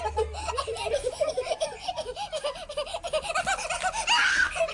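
Two girls laughing hard together in fits of rapid, repeated bursts, with one loud, high shriek of laughter near the end.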